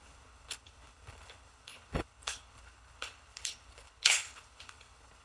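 Hands handling and opening cosmetic packaging: a scatter of small clicks and crinkles, with a sharper snap about four seconds in.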